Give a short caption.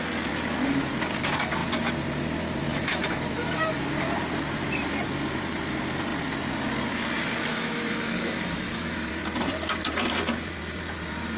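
Compact excavator's diesel engine running steadily while it loads manure into a tipper lorry.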